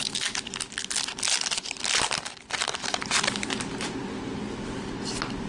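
Foil wrapper of a Topps Chrome baseball card pack crinkling in the hands while the chrome cards are handled, a run of sharp crackles. The crackling stops about four seconds in, leaving only a single faint tick.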